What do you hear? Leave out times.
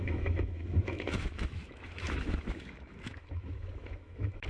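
Whitewater rushing and splashing over a surfboard-mounted camera as the board rides and is paddled through the surf, with a heavy low rumble of water and wind buffeting the microphone. Sharp, irregular splashes break through the steady wash.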